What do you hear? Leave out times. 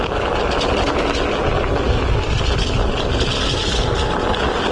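An electric one-wheeled board rolling fast over a gravel trail: steady tyre noise on the loose surface with wind buffeting the microphone, and a faint steady high whine from the board's running.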